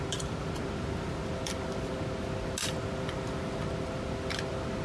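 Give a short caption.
Stainless-steel folding camping utensil set being handled, its fork, spoon and knife clicking against each other and against the handle plates as they are folded and unfolded. It makes sharp metallic clicks at irregular intervals.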